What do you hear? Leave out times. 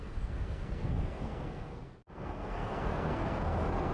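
Street traffic noise: cars and motorcycles passing on a busy road, a steady rumble and hiss.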